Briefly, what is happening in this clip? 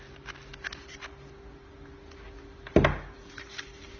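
Cardstock paper petals rustling and crinkling as hands handle and fluff out a paper flower.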